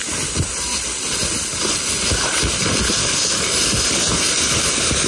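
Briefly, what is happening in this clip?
Footsteps swishing and rustling through tall dry grass and brush.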